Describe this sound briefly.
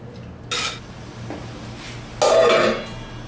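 Steel spoon clinking and scraping against a clay pot in a few separate knocks while prawns are stirred with spices.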